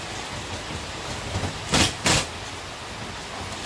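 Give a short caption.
Steady hiss.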